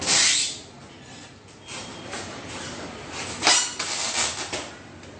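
Handling noise from a newly unboxed double-door refrigerator being gripped and shifted on its packing base: rustling and scraping of its plastic film and packaging, with one sharp knock about two thirds of the way through.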